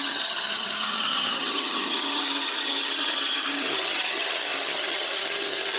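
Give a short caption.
DeWalt DCS335 cordless barrel-grip jigsaw running continuously, its scrolling blade cutting a freehand curve through plywood.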